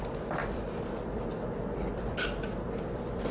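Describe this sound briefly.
A few short clicks and rustles of fishing tackle (squid jig, sinker and line on a T-swivel) being handled on a wooden desk.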